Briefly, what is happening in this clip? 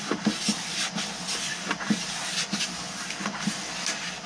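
Gloved hands rubbing and pressing a vinyl decal down onto a model airplane's plastic-film-covered fuselage: soft, irregular rubbing strokes with small taps and crinkles.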